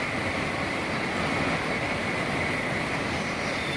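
Tokaido Shinkansen high-speed train passing at speed: a steady rushing noise with a faint high tone running through it.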